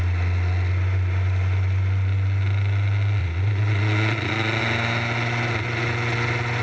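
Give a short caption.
Motorcycle engine running steadily while riding along a road.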